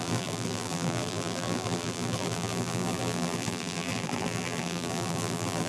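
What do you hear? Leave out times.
Diced potatoes frying in oil in a non-stick pan: a steady sizzle as they are stirred, with a few light clicks scattered through it.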